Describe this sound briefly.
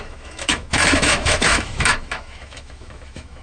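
Folded aluminum attic ladder being shifted and settled into its wooden rough opening.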